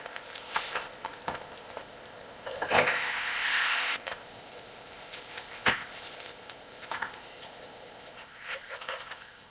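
A flour-tortilla quesadilla sizzling in olive oil in a pan. About two and a half seconds in there is a sharp clatter followed by about a second of louder sizzling as the quesadilla is turned onto the hot pan, and later a few short knocks of a spatula against the pan.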